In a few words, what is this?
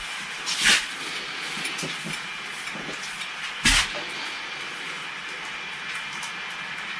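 paintbrush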